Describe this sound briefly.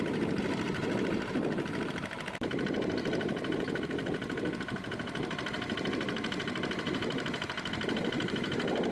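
Single-cylinder diesel engine of a two-wheel walking tractor running steadily under load, knocking as it drives its cage wheels through flooded mud.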